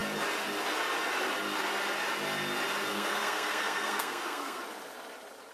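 Hoover Junior 1346A upright vacuum cleaner running steadily with its freshly stripped and rebuilt motor, which sounds absolutely sweet. About four seconds in there is a click, and the motor winds down.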